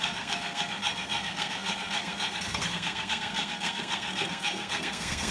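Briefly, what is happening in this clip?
Moskvitch's carburetted four-cylinder petrol engine being started.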